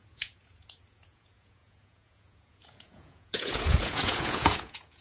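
A hand rummaging in a plastic bag of die-cast toy cars: a crackling rustle of plastic lasting about a second and a half, starting past the middle, with a couple of faint clicks about a second before it.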